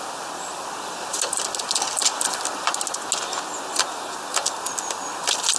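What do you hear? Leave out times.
Great spotted woodpecker pecking at suet in a plastic mesh feeder bag.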